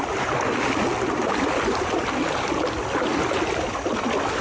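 Two people wading through a shallow river in boots, the water splashing and sloshing around their legs with each step.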